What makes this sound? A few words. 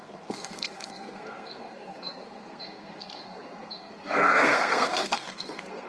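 chirp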